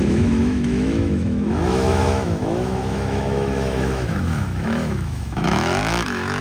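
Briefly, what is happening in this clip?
ATV engine revving hard as it is driven through a mud and water hole.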